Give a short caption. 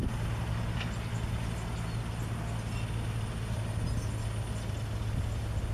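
Heavy diesel engine of construction machinery running steadily at a constant low speed.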